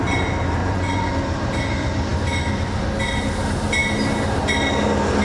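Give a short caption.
Amtrak passenger train pulling into a station: the diesel locomotive's low, steady rumble and the rolling coaches.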